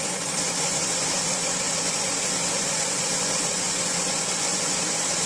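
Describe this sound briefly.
2001 Ford Escape's 3.0 L Duratec V6 idling steadily in the engine bay, an even hum under a constant high hiss, with no revving.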